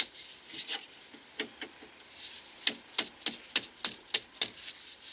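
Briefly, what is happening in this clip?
Hand ratchet wrench clicking in quick, even runs as a nut is worked loose, the runs broken by pauses.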